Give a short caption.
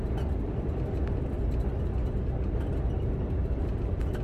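Steady drone inside a semi-truck's cab cruising at highway speed: low engine rumble and road noise, unchanging throughout.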